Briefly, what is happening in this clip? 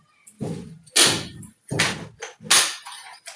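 Irregular clicks, taps and rustles of cosmetics being handled: plastic makeup palettes and containers picked up, moved and opened, in short bursts with brief pauses.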